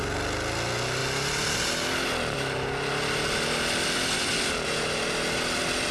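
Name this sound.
car exhaust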